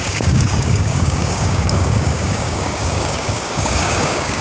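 Small waves washing onto a sandy sea shore, with wind rumbling on the microphone.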